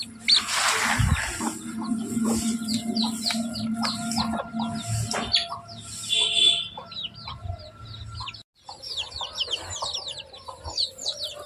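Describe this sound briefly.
Banana leaves rustling and crackling as they are lifted and moved off a bed of sprouted paddy seed, in several separate bursts, with the seed being stirred by hand.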